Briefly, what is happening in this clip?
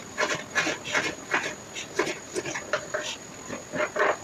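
Kitchen knife cutting raw chicken on a wooden chopping board: irregular light taps and knocks of the blade against the board, with a few sharper knocks.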